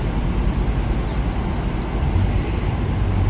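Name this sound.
ambient rumble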